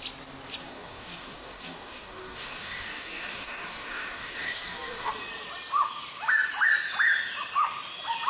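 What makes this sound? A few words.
insects and birds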